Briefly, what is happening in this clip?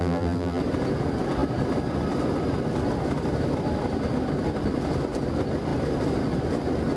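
Steady road and wind noise of a patrol car travelling at highway speed, heard from inside the cabin.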